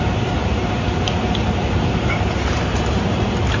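Steady low background hum with a faint steady tone, and two faint light ticks about one and a half seconds in.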